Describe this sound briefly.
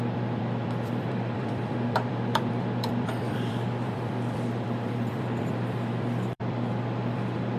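Steady low machine hum of cooling fans or air conditioning in a telecom equipment room.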